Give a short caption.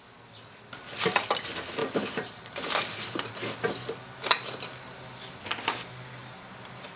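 Irregular sharp knocks and clinks of wood chunks and metal in a Big Green Egg kamado grill as it is worked with a heat-gloved hand.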